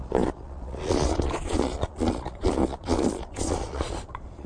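Close-up eating sounds of someone eating spicy ramen mixed with Chapagetti noodles: a quick run of loud mouth noises, about two a second, from about a second in until near the end.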